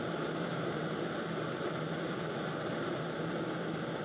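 Small screw-on canister gas camping stove burning at full flame under a lidded pot of water, giving a steady rushing hiss.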